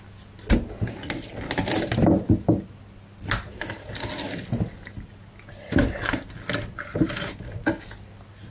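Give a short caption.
Knife cutting and scraping along a large salmon as it is filleted: wet slicing and scraping noises that come and go, with a sharp knock now and then.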